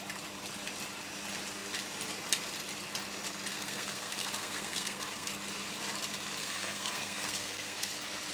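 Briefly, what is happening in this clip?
Vintage Märklin H0 model electric locomotives running on M-track: a faint, steady crackling hiss with scattered sharp clicks as wheels and pickup shoe roll over the track, over a steady low hum.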